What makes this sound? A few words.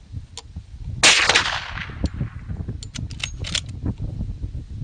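rifle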